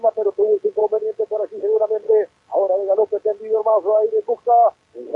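A man's voice reporting live over a narrow-band telephone or radio link, thin and muffled with no high end.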